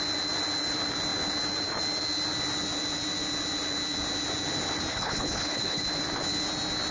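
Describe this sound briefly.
Multirotor tricopter's three electric motors driving Graupner 9x5 tri-blade propellers in flight, a steady whine whose pitch drifts slightly up and down with throttle, over a low rushing noise.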